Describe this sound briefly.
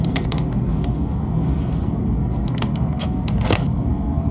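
Plastic sheet-mask pouch crinkling and clicking as it is handled and opened, with a few sharper snaps, over a steady low background rumble.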